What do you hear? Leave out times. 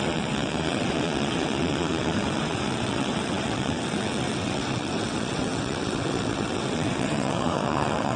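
Waterfall pouring steadily: a constant, even rush of falling water.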